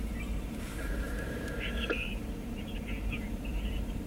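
Steady low rumble inside a parked car's cabin, with a single sharp click about halfway through.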